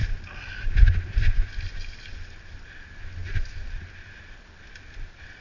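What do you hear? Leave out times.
Mountain bike rolling over a bumpy dirt singletrack: irregular thuds and rattles of the bike over roots and ruts under a steady hiss.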